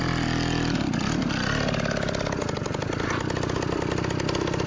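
A motor vehicle's engine running steadily with an even, rapid firing rhythm.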